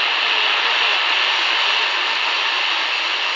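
Steady shortwave static hissing from the speaker of a Tivdio V-111 portable radio, tuned to a frequency with no station coming through.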